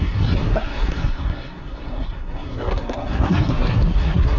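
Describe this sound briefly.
Wind buffeting the microphone as a rough, gusting rumble, with sea noise around the boat.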